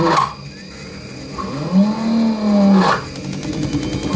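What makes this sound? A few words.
turbine starter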